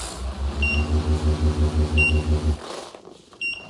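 Cordless knee massager's vibration motor humming faintly in a pulsing rhythm, about six pulses a second, then stopping about three seconds in. Its control buttons give three short high beeps as they are pressed to step up the heat.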